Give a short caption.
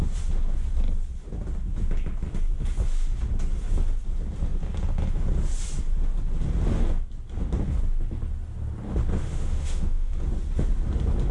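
Inflatable vinyl swim ring being handled and ridden: a run of irregular thumps and rubbing noises over a low rumble.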